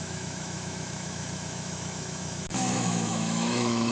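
Off-road 4x4 vehicle engine running steadily. About two-thirds of the way through there is an abrupt cut to a louder engine sound that shifts in pitch.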